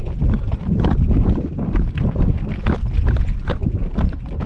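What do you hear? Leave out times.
Mountain bike rolling down a stone-paved path: a continuous low rumble with frequent irregular clacks and knocks as the tyres bump over the paving stones and the bike rattles.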